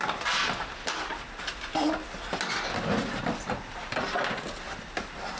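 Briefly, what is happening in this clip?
Rustling and irregular knocks and clicks as the Honda S2000's trunk carpet lining and trim are pulled loose by gloved hands.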